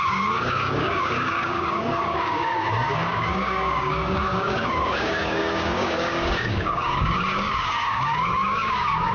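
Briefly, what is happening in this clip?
Fox-body Ford Mustang drifting.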